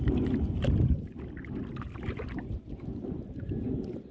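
Low rumbling wind noise on the microphone, with scattered wet clicks and squelches from bare feet walking in soft mud, and one sharp knock about a second in.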